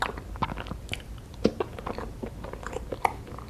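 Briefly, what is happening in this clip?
Close-miked chewing of soft, sticky cream-cheese-filled injeolmi rice cakes: a steady run of small, irregular wet mouth clicks and squishes.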